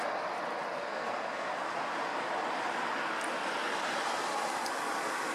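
Boeing 737NG's CFM56 jet engines running on landing approach as the airliner passes low overhead: a steady, even rushing noise that holds its level throughout.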